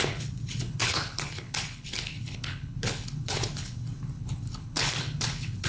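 A deck of tarot cards shuffled by hand: a run of soft papery card swishes and taps at an uneven pace, a few each second.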